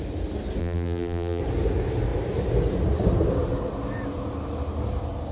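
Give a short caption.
Insects, crickets or similar, chirping steadily at a high pitch over a low, uneven rumbling noise.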